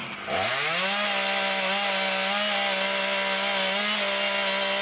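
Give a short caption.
Gas chainsaw revving to full throttle in bursts and falling back toward idle between them.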